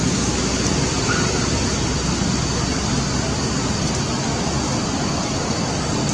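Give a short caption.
Steady low rushing outdoor noise with no distinct events.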